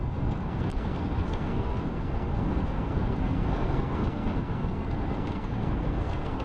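Steady wind rush and road rumble from a Honda Click 125i scooter ridden over a jolting concrete road, with the scooter's engine running under the noise and a few faint knocks from the bumps.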